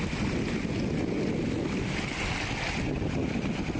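Wind buffeting the microphone, a loud, steady rumble.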